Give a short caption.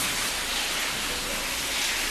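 Water in a wet mine passage: a steady, rain-like hiss of dripping and running water.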